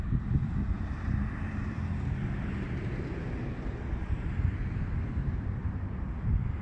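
Wind buffeting the microphone over the steady noise of traffic on a busy multi-lane road.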